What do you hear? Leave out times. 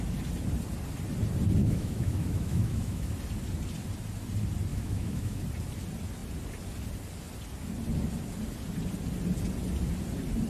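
Heavy rain falling steadily through a thunderstorm.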